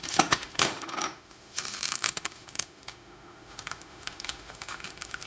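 Kapton tape being pulled and pressed around a fiberglass and silica insulation wrap: irregular crackles in several short clusters, with quieter gaps between them.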